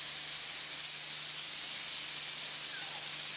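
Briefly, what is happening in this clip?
Steam venting with a steady loud hiss from the cylinder drain cocks of Victorian Railways R class steam locomotive R711, with a steady low hum underneath.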